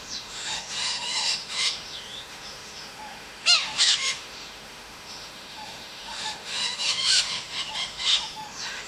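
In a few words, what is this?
parrot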